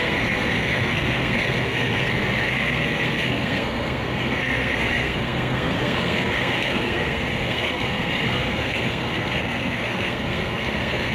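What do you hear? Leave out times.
Steady engine and road noise of an intercity bus under way, an even rushing hiss with a low hum beneath it and no change in pitch.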